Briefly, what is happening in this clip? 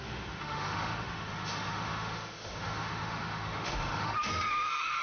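A tractor engine runs steadily, dubbed over the toy tractor.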